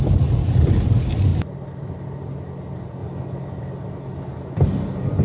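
Dacia Duster heard from inside the cabin on a wet road: a low rumble of tyres and engine. About one and a half seconds in it drops suddenly to a quieter steady hum, with a couple of short louder swells near the end.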